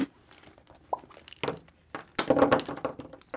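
Rummaging in a fabric tote bag and tipping it out: fabric rustling with scattered knocks and clicks of small items such as lip-balm tubes. The loudest clatter comes a little past halfway.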